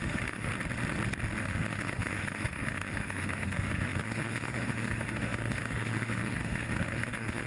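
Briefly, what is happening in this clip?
Inboard engine of a 2.5 Liter Stock hydroplane running at speed, heard from the boat's own deck, with wind and water rushing past.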